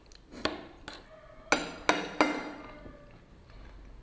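A metal utensil clinking against a plate several times while eating; the loudest three knocks come close together about two seconds in, each ringing briefly.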